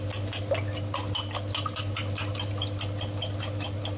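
Sausage slices and onions frying in a non-stick pan, the hot fat popping in sharp irregular ticks several times a second, over a steady hum.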